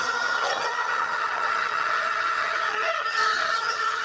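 A crowd screaming and cheering, many high-pitched voices held steadily throughout, with no beat under it.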